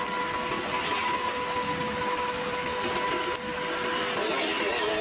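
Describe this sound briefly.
Small brushed electric motor and geared drivetrain of a WPL C74 Suzuki Jimny RC crawler whining steadily as it drives through mud and water, with scattered clicks.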